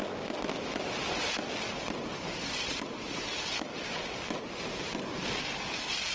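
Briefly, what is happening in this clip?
Fireworks display: a sustained barrage of shells bursting overhead.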